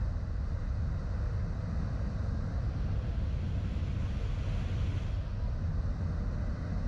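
Car ferry's propellers churning up the water as the ship pulls away from its berth: a loud, steady rumble with a hiss of foaming water.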